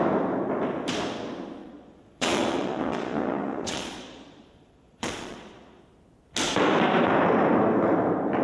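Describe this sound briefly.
A strap lashed hard against the floor over and over.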